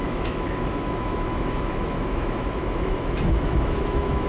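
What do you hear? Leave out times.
R188 subway train with Bombardier MITRAC propulsion starting to pull out of the station.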